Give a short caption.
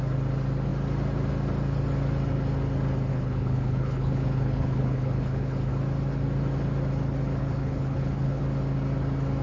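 John Deere X540 lawn tractor's engine running steadily at a constant speed as the tractor pushes snow with a front plow blade.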